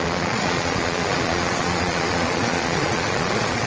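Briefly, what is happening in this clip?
Steady rushing of a rocky mountain stream cascading over boulders.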